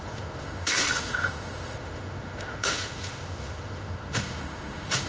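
Machete slashing through brambles and nettles: four sharp swishing strokes a second or so apart, the first the loudest.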